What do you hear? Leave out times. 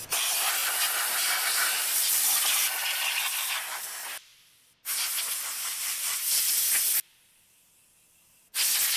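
Hissing blasts of compressed air from a blow gun, mixed with aerosol cleaner spray, cleaning an engine and gearbox.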